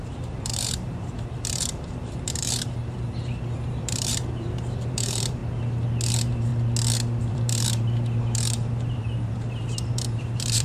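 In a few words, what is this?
ratchet wrench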